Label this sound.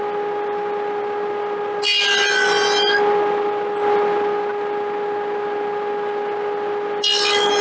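table saw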